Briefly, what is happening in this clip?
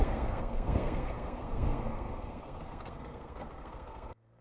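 Zontes T350X motorcycle's single-cylinder engine running steadily, its pitch slowly falling as the bike eases off.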